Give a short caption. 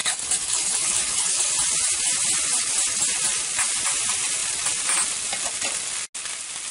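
Garlic and other aromatics frying in hot oil in a wok.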